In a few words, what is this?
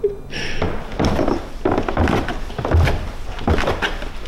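footsteps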